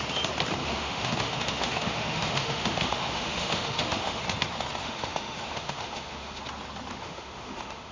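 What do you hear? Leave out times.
A miniature-gauge steam railway train passing close by, its wheels clicking rapidly over the rail joints.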